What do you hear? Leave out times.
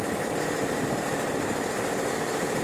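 Boat engine running steadily at an even pitch, heard from on board the moving boat.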